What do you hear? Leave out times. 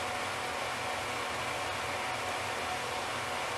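Steady low hiss of room tone, with no distinct events.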